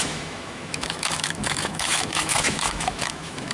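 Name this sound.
rustling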